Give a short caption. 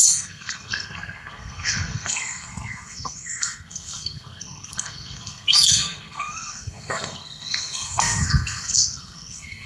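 Birds chirping, many short high calls.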